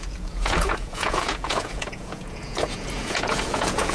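Paper shopping bag rustling and crinkling in irregular sharp crackles as it is handled and a purchase is taken out of it, over a steady low rumble.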